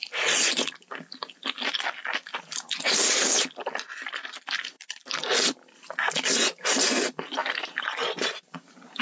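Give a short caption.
A person chewing and crunching spicy malatang hot pot close to an ASMR microphone: a dense, irregular run of wet mouth clicks and crunches.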